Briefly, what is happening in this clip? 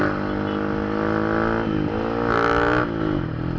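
Honda Dream 100cc motorcycle's single-cylinder four-stroke engine running under way, speeding up and easing off several times, with wind and road rattle on the camera.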